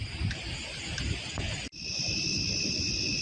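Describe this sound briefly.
Insects chirring in steady high-pitched tones.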